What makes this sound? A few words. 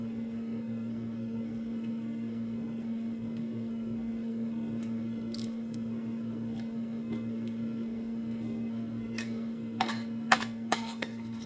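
spoon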